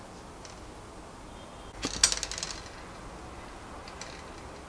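Small metal parts clinking as screws and brackets are fitted by hand onto an aluminium extrusion rail: a quick burst of clinks about two seconds in, with a few faint ticks before and after.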